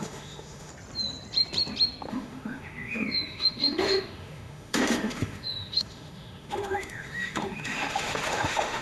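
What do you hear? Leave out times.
Small birds chirping, with scattered knocks, metallic clinks and rustling from a stainless-steel wood-burning camp samovar being handled and set up.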